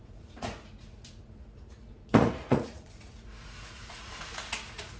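Kitchenware knocking on a countertop as a glass measuring jug and other items are set down: two sharp knocks close together about two and a half seconds in, with lighter knocks before and near the end.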